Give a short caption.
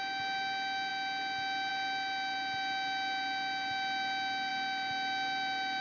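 Cessna 172 stall warning horn sounding one steady high tone.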